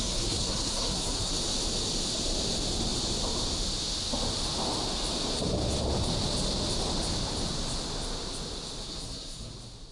Ln., Sec., Minquan Rd., Zhongli Dist. - Under the highway
Under the highway, Cicada cry, Traffic sound
Taoyuan City, Taiwan, 28 July 2017